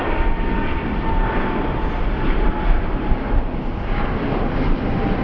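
Boeing 777 Freighter's GE90 turbofan engines running at climb power as the jet climbs out after takeoff. A steady, loud jet rumble with a thin whine that slowly falls in pitch as the aircraft moves away.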